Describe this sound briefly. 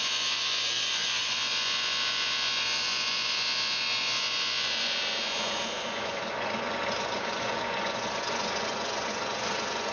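Workshop power tool running steadily.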